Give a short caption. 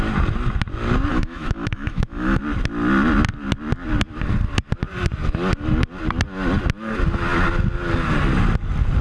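Dirt bike engine revving hard, its pitch climbing and dropping again and again as the rider works the throttle through the track. Wind rumble and frequent sharp knocks on the chest-mounted camera sound throughout.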